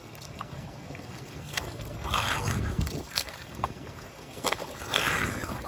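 Water splashing from a swimmer's front crawl strokes, swelling twice about two and a half seconds apart, with scattered small splashes over a steady low rumble.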